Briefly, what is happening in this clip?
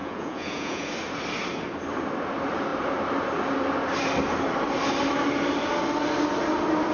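Inside a Soviet-built 81-717/714 metro car running through a tunnel.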